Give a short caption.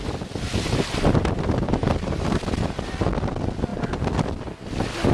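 Wind buffeting the microphone over the steady rush of surf breaking on a sandy shore.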